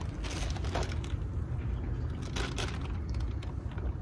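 Low, steady wind rumble on the microphone, with a few faint soft clicks and sips as a man drinks from a can of coffee.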